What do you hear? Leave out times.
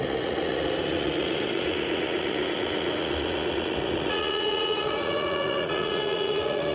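Siren of a radio-controlled model MAN fire ladder truck with its blue lights on.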